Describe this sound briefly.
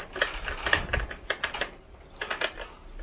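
Quick irregular light clicks and taps, with a few dull low knocks, as runny pie batter is poured from a plastic jug over the filling in a metal baking pan.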